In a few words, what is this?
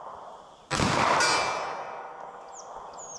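pistol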